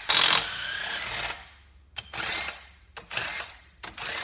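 Cordless impact tool running in short bursts, spinning the 14 mm cylinder head bolts out of an ATV engine's head. The longest burst is about a second, near the start, followed by several shorter ones.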